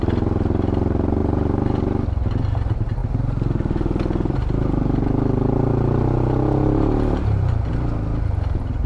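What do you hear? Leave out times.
Honda CB150X motorcycle's single-cylinder engine running under way, its pitch rising and falling several times with throttle and gear changes.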